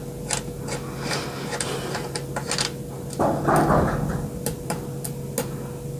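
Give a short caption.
Scattered light clicks and taps from handling a power inverter's metal case and working its battery terminal posts by hand.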